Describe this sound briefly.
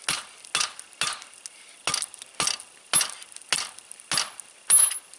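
Hand hammer forging hot metal.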